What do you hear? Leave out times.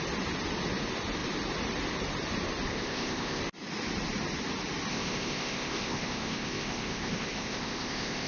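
Rushing floodwater.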